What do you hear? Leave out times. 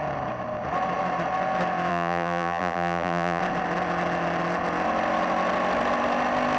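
Formula Vee racing car's air-cooled Volkswagen flat-four engine heard from on board, pulling hard with its note climbing steadily.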